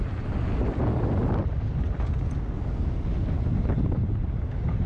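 Heavy wind buffeting the action camera's microphone as an electric mountain bike rides a trail at speed, over a steady low rumble of tyres on the dirt.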